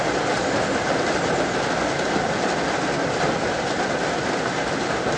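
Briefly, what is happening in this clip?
Steady, even rushing noise with no breaks or distinct strikes.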